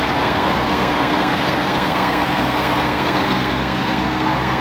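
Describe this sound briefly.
Truck crane's diesel engine running steadily, with a hydraulic whine that shifts slightly in pitch as the boom and felling grapple move.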